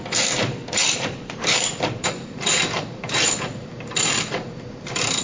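Ratchet wrench with a socket driving #14 x 1-inch lag screws through a plastic dispenser back plate into wall anchors, its pawl clicking in short bursts on each return swing, about eight strokes at a steady pace of one every two-thirds of a second.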